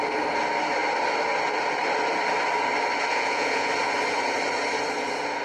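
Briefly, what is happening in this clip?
Factory-fitted DCC sound decoder in an Accurascale Class 55 Deltic model, playing the Napier Deltic engine sound at a steady idle through the model's small speaker, with little bass.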